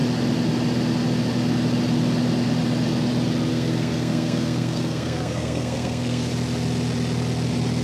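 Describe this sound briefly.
Cabin drone of a Cessna 182Q Skylane in cruise flight: the six-cylinder Continental O-470 engine and propeller run steadily, a constant low hum with a hiss of airflow. Its tone shifts slightly a few times.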